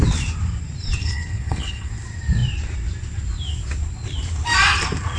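Chickens calling in the background: a run of short, high, falling peeps, about two a second, over a low steady hum, with a brief louder noisy burst near the end.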